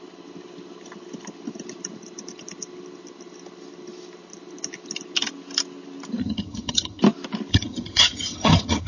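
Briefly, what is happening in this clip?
Scattered small metal clicks and clinks as bolts are undone by hand and a sealed lead-acid battery is worked out of its metal case, coming in bunches with pauses between.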